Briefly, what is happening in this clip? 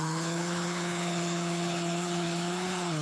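Stihl MS461 two-stroke chainsaw with a 28-inch bar revving up to full throttle and cutting through green fir logs. The engine note holds high and steady, dipping briefly a few times as the chain loads in the cut.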